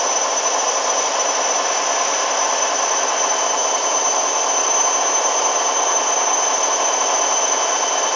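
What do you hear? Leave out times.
Hoover DYN 8144 D front-loading washing machine spinning at high speed. A high motor whine climbs slowly in pitch over a steady rushing sound from the drum.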